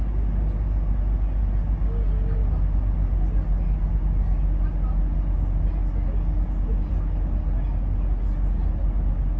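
Steady low rumble of a road vehicle's engine and tyres while driving through a road tunnel, with a faint steady hum joining about halfway through.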